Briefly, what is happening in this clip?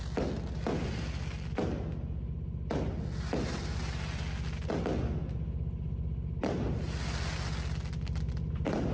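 Aerial fireworks shells bursting overhead.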